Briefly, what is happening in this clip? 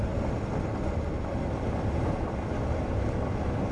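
Volvo B450R double-deck coach underway: steady engine and road noise heavy in the low end.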